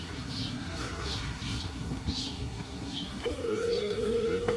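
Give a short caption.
Telephone ringback tone as an outgoing call rings unanswered.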